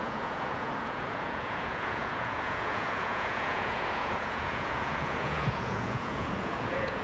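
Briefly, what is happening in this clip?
Diesel locomotive running as it approaches hauling a rake of coaches, its engine note mixed with wheel and rail noise.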